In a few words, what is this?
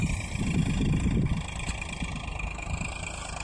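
tractor engine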